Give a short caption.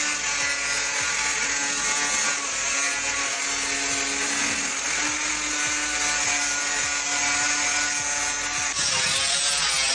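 Angle grinder cutting a galvanized steel sheet, its motor whine wavering in pitch over a steady grinding hiss as the disc works along the sheet.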